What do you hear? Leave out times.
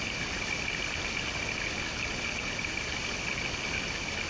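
Shallow creek water trickling over rocks, with a steady high-pitched tone running underneath.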